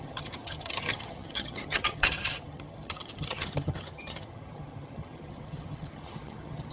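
Coins clinking and jingling in a hand as they are picked out and dropped one by one into a vending machine's coin slot, a scatter of short metallic clicks.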